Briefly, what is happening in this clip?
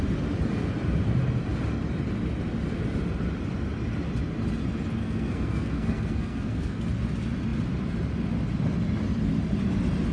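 Freight train's covered hopper cars rolling past close by: a steady rumble of steel wheels on rail.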